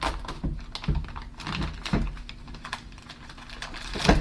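Irregular small clicks and taps from handling a plastic package of small wheel screws, with a louder knock near the end.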